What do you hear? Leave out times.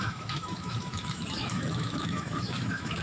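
Thick cream sauce simmering in a pan, with faint bubbling and small pops as bubbles burst on the surface.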